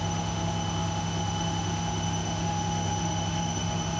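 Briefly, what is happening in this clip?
Beko BKY 2317 B front-loading washing machine spinning at a steady speed: a constant low motor hum with a fixed high-pitched whine over it, without pauses.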